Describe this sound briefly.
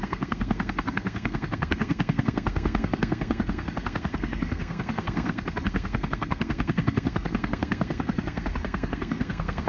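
Helicopter in flight heard from inside the cabin.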